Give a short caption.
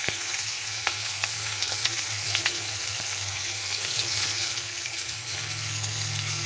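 Sliced onions sizzling in hot oil in a kadai, a steady frying hiss with a few light clicks, over a faint low hum.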